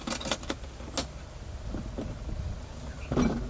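Scattered light clicks and clatter of small items being handled by hand, with one sharper click about a second in and a brief rattle near the end.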